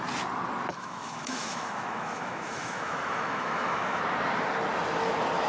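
Leaves, ferns and grass rustling and brushing against a mountain bike and the camera as the bike is pushed by hand through thick undergrowth, getting louder in the second half. About half a second in come two sharp clicks half a second apart.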